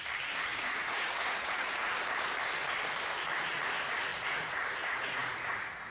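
Audience applauding: many hands clapping, starting abruptly and dying away about five and a half seconds in.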